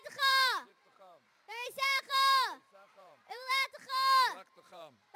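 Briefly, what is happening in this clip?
A boy's voice over a public-address system, shouting a Hebrew verse into the microphone word by word, with about five loud words separated by short pauses.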